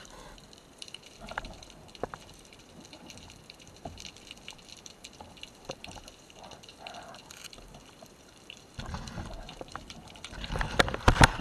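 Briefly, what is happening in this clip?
Underwater sound heard through the camera housing.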